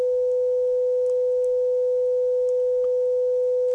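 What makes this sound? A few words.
sine tone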